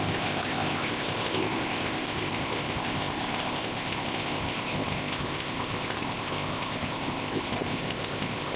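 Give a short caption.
Steady rushing of a nearby stream, with a few faint brief ticks over it.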